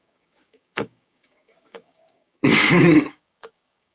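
A man's single short, throaty vocal burst about two and a half seconds in, preceded by a couple of faint clicks.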